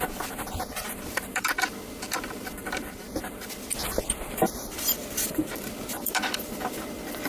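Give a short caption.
Metal clicks and clinks of an Allen wrench and bolts as long bolts are tightened to fix cedar posts to a wooden sandbox frame, coming in small clusters.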